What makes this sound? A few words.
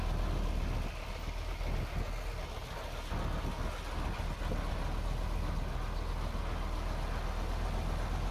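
diesel engine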